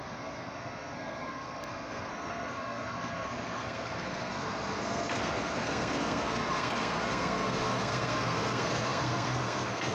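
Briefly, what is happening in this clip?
GEU-40 diesel-electric locomotive's engine running as it rolls slowly past at close range, growing louder as it draws alongside.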